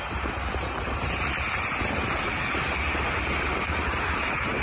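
Steady road noise of a moving car, with wind blowing on the microphone.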